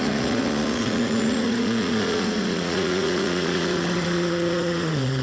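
Dodge Ram pickup's Cummins diesel engine running at full throttle under heavy load while pulling a sled. Its pitch holds steady, sinks from about one and a half seconds in, and falls steeply near the end as the growing sled weight drags the engine speed down.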